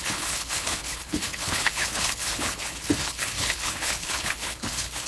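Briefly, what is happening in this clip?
Disposable plastic glove crinkling, with wet squishing, as a gloved hand kneads gochujang-marinated pork in a nonstick wok: an irregular crackle with a few sharper ticks.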